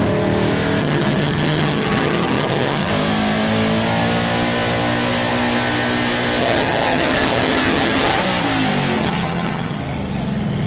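A vintage Chevy pickup pulling truck's engine at full throttle, hauling a weight-transfer sled. The revs climb and hold high through the pull, then fall away steadily about eight and a half to nine and a half seconds in.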